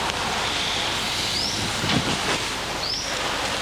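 Steady outdoor background hiss with two short, high, rising chirps, one before the middle and one near the end.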